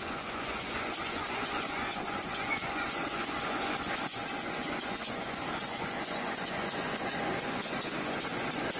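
KAI diesel locomotive rolling slowly past close by, hauling open freight wagons: a steady engine drone under the clicking of wheels on the rails, with a faint steady whine.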